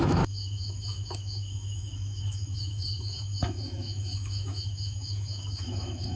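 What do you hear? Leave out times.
Steady, rapidly pulsing chirping of crickets over a low hum, with a few faint clicks.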